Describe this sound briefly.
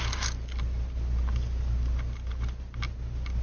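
Gloved hands handling small parts on an opened iPad.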